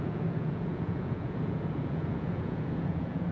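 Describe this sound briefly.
Steady cabin noise of an Airbus A350-900 in cruise: an even, low rush of airflow and engines with a steady hum underneath.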